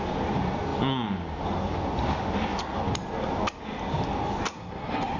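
A man chewing a mouthful of lobster tail meat, with a brief hummed "mmm" about half a second in and a few sharp clicks later on, over a steady loud background noise.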